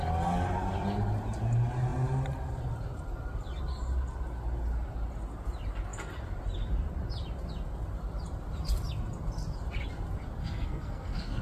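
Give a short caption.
A motor vehicle passing by.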